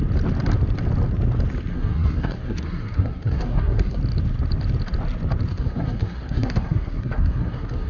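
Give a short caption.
Wind buffeting the microphone of a mountain bike's camera while riding at speed, over the tyre noise and scattered clicks and rattles of the bike on a dirt trail.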